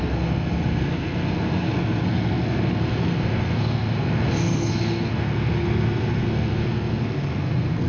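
KiHa 40 series diesel railcar running, heard from inside the car: a steady rumble of the diesel engine and wheels on the rails, with a brief high squeal about four and a half seconds in.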